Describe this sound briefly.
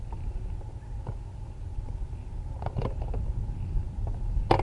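Ride noise picked up by a handlebar-mounted bicycle camera: a steady low rumble of tyres and wind, with sharp clicks and knocks from the bike and mount.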